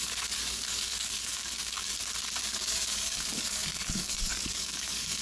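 Fiddleheads sizzling in garlic butter and peanut oil in a frying pan, being stirred with a spatula, with a steady crackle and small clicks. A dull knock comes about four seconds in.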